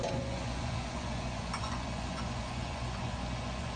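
Three quick clattering clinks of metal utensils being set down, then a lighter knock about one and a half seconds in, over a steady kitchen hum.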